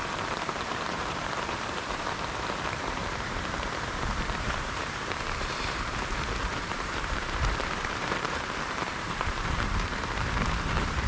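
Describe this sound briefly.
Heavy rain falling steadily on flooded marsh and grass, an even hiss, with a low rumble swelling now and then.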